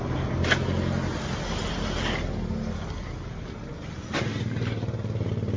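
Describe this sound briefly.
Street traffic running past.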